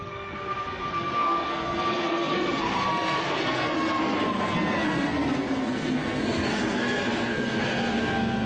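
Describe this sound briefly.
Airbus A320 jet airliner's engines at takeoff thrust as it lifts off and climbs past.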